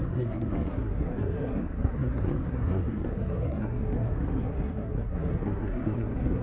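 Steady wind noise on the microphone over the running of a motorbike being ridden along a road.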